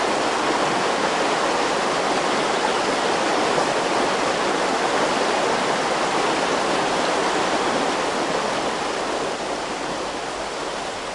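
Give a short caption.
Shallow rocky river running over stones.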